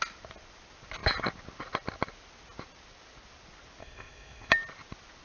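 Handling noise from the camera being picked up and moved: scattered clicks and knocks, with a cluster of rustling clicks about a second in and a sharp click with a brief ring about four and a half seconds in.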